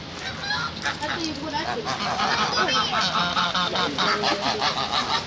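Domestic geese honking, a rapid run of many overlapping calls from about one and a half seconds in, growing louder near the end.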